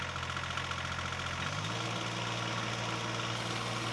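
Ventrac compact tractor's 24.8 hp Kubota diesel engine, just started, running steadily at idle; about one and a half seconds in its speed steps up to a higher, steady pitch as the throttle is raised.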